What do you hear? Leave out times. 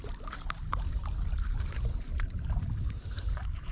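Wind buffeting the microphone as a steady low rumble, with scattered small clicks and rustles from gloved hands handling a fish.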